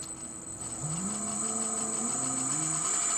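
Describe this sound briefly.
Car alternator converted to a brushless motor, driven by an RC airplane speed controller, starting up and running.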